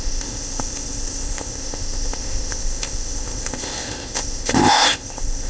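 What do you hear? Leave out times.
A person spitting out fruit seeds.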